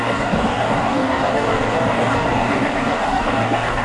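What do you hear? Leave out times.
Tobu Urban Park Line electric train running on rails: a steady rumble of wheels on track.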